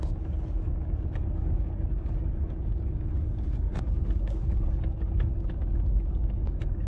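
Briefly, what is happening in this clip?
Road noise heard inside a car's cabin while driving at low speed: a steady low rumble of engine and tyres with a faint constant hum.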